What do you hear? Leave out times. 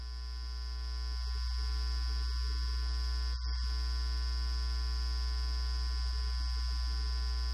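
Steady electrical buzz.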